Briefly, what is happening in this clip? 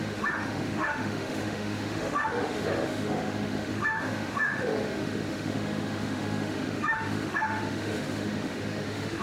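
Dogs in a shelter kennel block barking.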